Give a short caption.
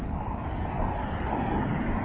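Street traffic running steadily.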